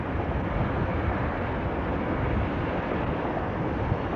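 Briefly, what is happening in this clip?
Diesel locomotive engine running close by as it passes, a steady low hum under a broad rushing noise.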